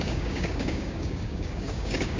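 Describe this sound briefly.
Freight train wagons rolling past on the track: a steady low rumble, with repeated clicks and clacks of the wheels passing over rail joints.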